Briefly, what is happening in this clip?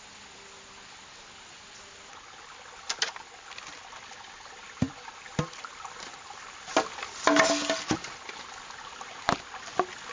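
A stream trickling steadily, with scattered sharp knocks, cracks and rustles as green bamboo tubes are handled and stripped.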